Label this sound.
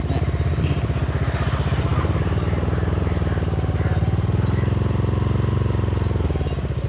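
vehicle engine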